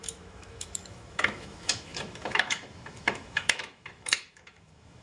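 Wrench tightening a 5/16-inch bolt down into a T-nut through a plywood floor: a string of about ten sharp, irregular metal clicks over a few seconds.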